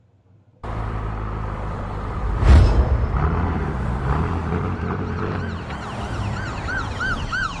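Police car siren yelping, its pitch rising and falling quickly and repeatedly, over a low steady rumble; the sound cuts in suddenly about a second in, with one heavy hit about two seconds later as the loudest moment.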